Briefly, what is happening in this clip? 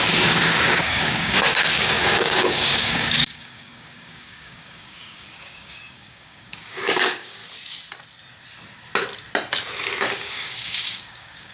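Glutinous rice in coconut milk stirred by hand in a wok, with wet swishes and many small clicks.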